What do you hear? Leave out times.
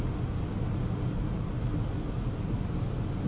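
Cabin sound of a 2024 Volvo XC40 B3 driving on a wet road: a steady low engine and road rumble with tyre noise.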